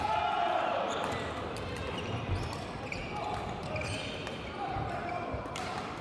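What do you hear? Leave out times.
Badminton doubles rally in a large hall: the shuttlecock is struck by rackets again and again in sharp clicks, and sneakers squeak on the court floor, with the hall's echo.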